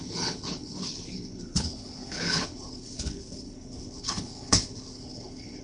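Kitchen knife cutting through pineapple and knocking on a plastic cutting board: irregular knocks and clicks, the loudest about one and a half seconds in and again about four and a half seconds in.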